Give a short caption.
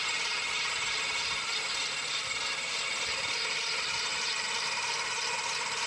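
Paillard clockwork fan running on its heavy-duty spring motor: the gear train whirs steadily with a fast, even ticking as the blades spin.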